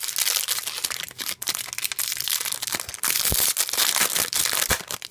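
Foil Panini trading-card packet crinkling and tearing as it is ripped open by hand, a dense crackle with a few sharper snaps in the second half.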